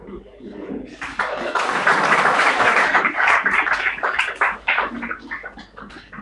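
Audience applauding: the clapping starts about half a second in, is loudest in the middle and dies away near the end.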